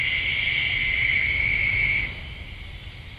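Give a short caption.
Insects trilling: a steady high-pitched buzz that swells.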